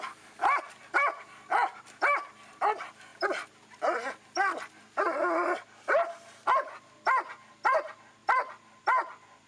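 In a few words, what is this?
dog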